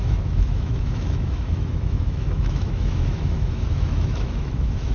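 Heavy rain on a moving car and tyres on the wet road, heard inside the cabin of a Toyota Prius as a loud, steady rush, with the windshield wipers sweeping across the glass.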